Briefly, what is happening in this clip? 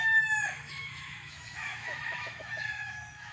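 Gamefowl roosters crowing again and again.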